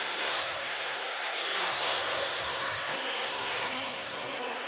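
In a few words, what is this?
chainsaw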